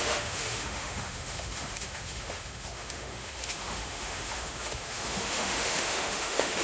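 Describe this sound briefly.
Wind buffeting the microphone as a steady low rumble, over the wash of sea waves against the concrete tetrapods of a breakwater, with a few short sharp sounds scattered through.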